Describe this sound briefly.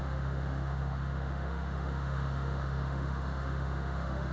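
Light propeller airplane's piston engine running steadily, a constant low hum with propeller noise.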